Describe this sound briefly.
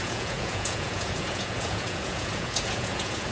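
Heavy rain pouring down, a steady even hiss.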